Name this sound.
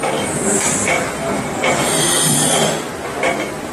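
breathing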